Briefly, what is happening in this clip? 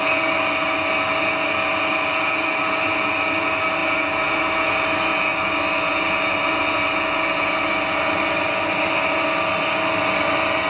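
Metal lathe running steadily just after start-up, its chuck spinning at speed with a steady whine of several even tones.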